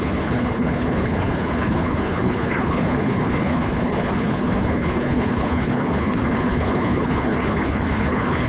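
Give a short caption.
Steady rumble of a railway yard, with a constant low hum running under it.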